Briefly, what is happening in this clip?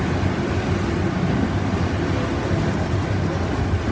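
Steady rumble and rattle of a heritage passenger train hauled by a steam locomotive, running along the line as heard from inside a carriage by the window.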